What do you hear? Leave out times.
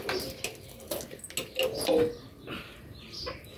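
Cow being milked by hand into a steel bucket: irregular short hissing squirts of milk into the froth.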